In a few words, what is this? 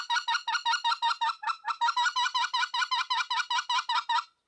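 goose call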